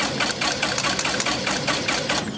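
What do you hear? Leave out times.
Electric starter cranking a Hummel Engines 45 hp half-VW two-cylinder aircraft engine, turning it over with a rapid, even beat of compression strokes. The engine does not fire because the magnetos are switched off.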